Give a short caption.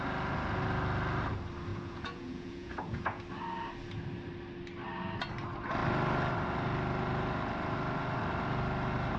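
Richpeace automatic template sewing machine.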